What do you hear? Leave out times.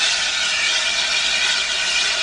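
Gresley A4 steam locomotive moving slowly with its train, with a steady loud hiss of steam.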